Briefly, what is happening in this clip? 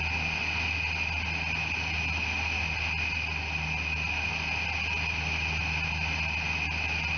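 Piper PA-23 Apache's twin piston engines and propellers droning steadily in flight, the low hum swelling and fading slowly.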